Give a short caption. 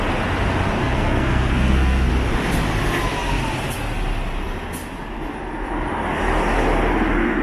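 Road traffic passing close by.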